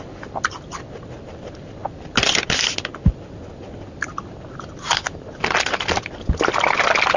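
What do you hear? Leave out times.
A person eating crunchy food close to the microphone: crisp bites and chewing in irregular clusters, with scattered small clicks between them.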